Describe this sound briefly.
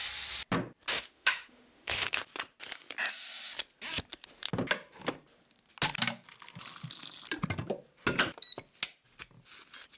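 Food preparation on a wooden cutting board: a fork stabbing a raw beef roast in a quick run of jabs.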